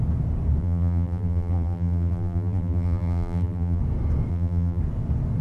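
Steady low rumble of background noise, with a brief faint rustle about three seconds in.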